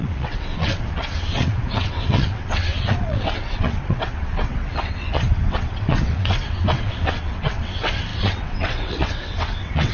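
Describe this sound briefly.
Steady low rumble of a bicycle rolling along a paved path, with wind on the microphone.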